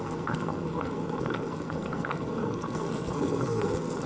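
A pot of sauce with tofu and snow peas simmering: a steady bubbling with scattered small pops.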